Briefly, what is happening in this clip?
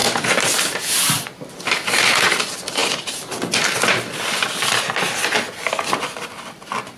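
Kraft paper being handled, folded and creased by hand.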